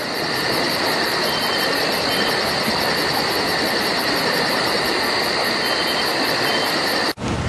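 Chorus of insects: a steady shrill trill overlaid with very high, fast, evenly pulsing chirps, about seven a second. It cuts off abruptly about six and a half seconds in, giving way to fainter background noise.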